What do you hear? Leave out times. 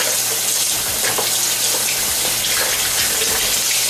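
Tap water running steadily over hands being washed at a sink.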